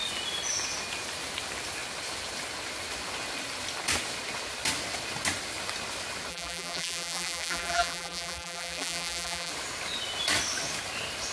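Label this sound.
knocks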